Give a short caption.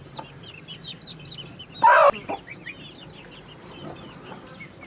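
Young Aseel chickens clucking and peeping, with many small high peeps throughout.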